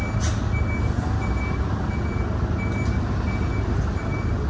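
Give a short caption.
Steady low engine rumble of a large idling vehicle.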